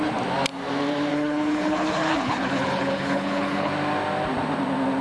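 Race car engine running hard at high revs, holding a steady pitch that steps down about two and a half seconds in and back up a couple of seconds later.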